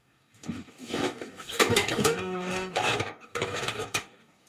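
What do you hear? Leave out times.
Sheet-metal parts of an ammo-can tent stove kit being handled on a wooden workbench: a few separate knocks.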